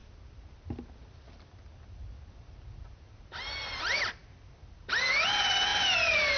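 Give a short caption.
Cordless drill driving screws through a 2x4 guide board into a log, in several bursts of motor whine that rise in pitch as the trigger is pulled and fall away as each screw seats.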